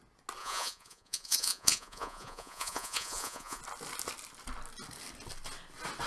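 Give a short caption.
Clear plastic shrink-wrap being torn and pulled off a cardboard box of baseball cards: continuous crinkling broken by sharp crackles of tearing plastic.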